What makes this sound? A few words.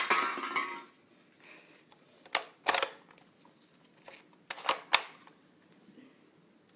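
dart blaster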